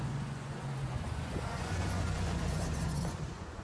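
A motor vehicle engine running on the street, a steady low hum that drops to a lower pitch about one and a half seconds in.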